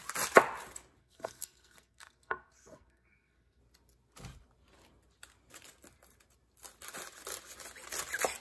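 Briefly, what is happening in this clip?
A chef's knife slicing through the crinkly leaves of a Savoy cabbage head on a wooden cutting board: crunching, tearing leaf sounds with sharp taps of the blade on the board.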